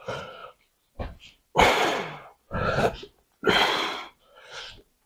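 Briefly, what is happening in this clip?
A man breathing hard through an exercise set.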